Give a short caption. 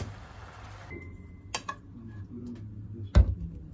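Yakitori skewers in a frying pan of bubbling sauce, turned with bamboo chopsticks: a faint sizzle under sharp clicks of chopsticks and skewers against the pan.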